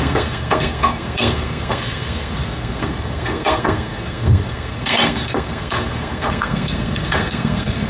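Wood stove's metal door and latch clicking and clinking as it is opened and worked with a metal tool: a handful of sharp, separate clicks a second or more apart, some with a short ring, the loudest about halfway through.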